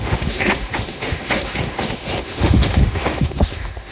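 Footsteps crunching in fresh snow over rocky ground, an uneven few steps a second with the heaviest ones near the end, over a low rumble.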